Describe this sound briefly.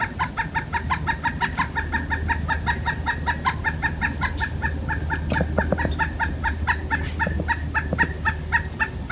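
Pileated woodpecker calling.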